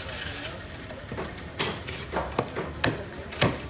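A large knife chopping through a tuna head onto a wooden log chopping block: about seven sharp chops at an uneven pace, most of them from about a second in.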